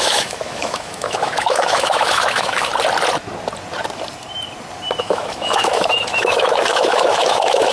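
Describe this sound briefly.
Water pouring and splashing in three spells, with quieter pauses between, as snakehead fish heads are rinsed by hand.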